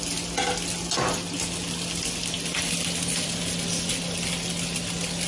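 A steady sizzling hiss over a low, even hum, with a few light clicks and taps of a fork on a plate, the sharpest about a second in.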